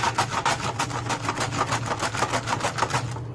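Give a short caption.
Cabbage wedge shredded on a handheld flat-blade vegetable slicer.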